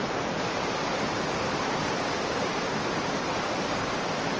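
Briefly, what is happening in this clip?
Whitewater rapids rushing steadily, an even, unbroken hiss of churning water.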